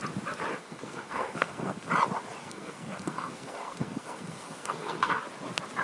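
Two dogs play-fighting, making a string of short, faint dog noises at irregular intervals, with scuffling between them.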